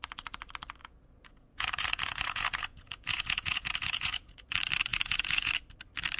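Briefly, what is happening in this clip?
Typing on a custom dnworks SBL mechanical keyboard with tactile Paco switches (NK Cream housings, Halo True stems) on a UHMWPE plate, under CYL Analog Dreams keycaps.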